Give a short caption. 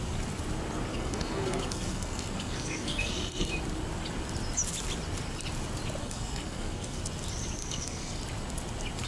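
Small songbirds chirping and calling around a seed pile.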